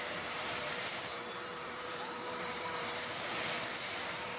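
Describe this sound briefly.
Hoover vacuum cleaner running steadily close to the microphone: a loud rush of air with a steady whine underneath, broken by irregular rustling and rattling.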